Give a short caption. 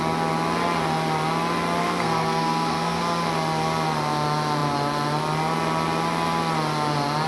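Two-stroke chainsaw cutting into a sonokeling (Indonesian rosewood) hardwood log.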